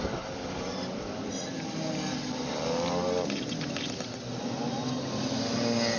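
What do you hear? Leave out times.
Street traffic: motor vehicles passing, their engine notes rising and falling in pitch and overlapping.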